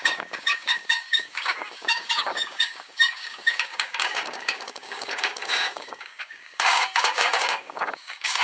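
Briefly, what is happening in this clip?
Metal parts of an American No. 4 bench vise clanking and clinking as it is taken apart by hand, with irregular knocks, scrapes and short ringing notes as pieces are moved and set down.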